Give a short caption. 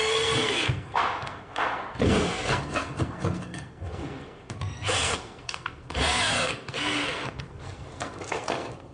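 Power drill driving screws through a metal urinal hanger bracket into a tiled wall, in several bursts.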